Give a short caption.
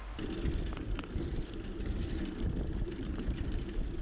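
Bicycle being ridden along a city street: heavy low rumble of wind on the microphone and tyres on the road.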